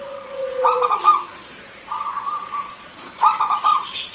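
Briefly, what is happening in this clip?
Zebra doves (perkutut) cooing: repeated phrases of rapid staccato coos, with a lower rising-and-falling coo several times and short higher chirps between the phrases.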